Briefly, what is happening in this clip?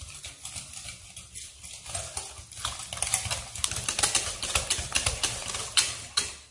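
Wire balloon whisk beating eggs and sugar in a glass bowl: rapid clicking of the metal wires against the glass with a wet swish.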